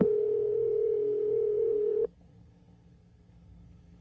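Telephone ringback tone over a phone line: a click, then one steady ring of about two seconds that cuts off sharply, leaving faint line hiss. It is the sign that the dialed call is ringing at the far end and has not yet been answered.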